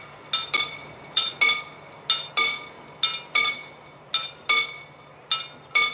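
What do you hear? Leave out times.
Passenger coaches rolling past on the rails and fading away.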